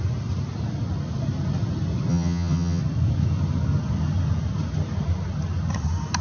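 Steady low rumble of a Boeing 737-800 being pushed back by a tug across the apron, with a short sharp click about six seconds in.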